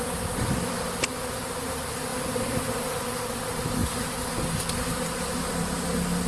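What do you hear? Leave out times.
A honey bee swarm buzzing in a dense, steady drone as it settles into a hive.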